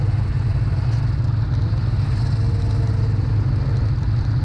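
Snowmobile engine idling steadily at close range.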